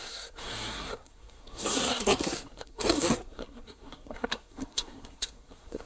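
Close-miked eating: glass noodles in broth slurped into the mouth in two strong bursts about 2 and 3 seconds in, with wet chewing and smacking clicks around them.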